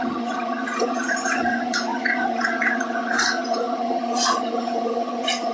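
Cardboard shipping box being handled and turned over: scattered light taps, knocks and paper rustles from the box and its labels, the sharpest about one and a half, three and four seconds in. A steady low hum runs underneath.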